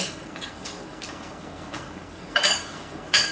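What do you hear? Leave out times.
Chopsticks and tableware clinking and knocking against bowls and the stew pot during a meal.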